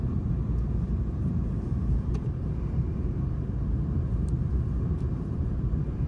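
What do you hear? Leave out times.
Steady low machinery rumble.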